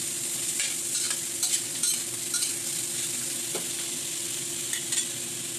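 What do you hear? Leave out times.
Stir-frying in a stainless steel wok: shrimp, ginger and green onion, and later strips of tou chai and carrot, sizzle steadily while a metal spatula scrapes and taps against the pan.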